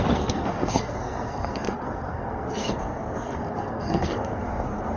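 Micro 1/24-scale RC rock crawler (SCX24-class) crawling over a popsicle-stick course: a rustling scrape near the start, then a few sharp clicks and knocks of its tyres and chassis on the wooden sticks, over a faint high whine.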